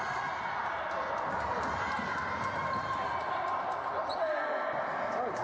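Indoor basketball game: a ball bouncing and sneakers on the court floor, with a short squeak about three and a half seconds in, under a steady din of many overlapping voices shouting in an echoing sports hall.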